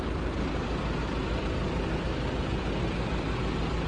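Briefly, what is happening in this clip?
Heavy Peterbilt semi truck's diesel engine idling steadily.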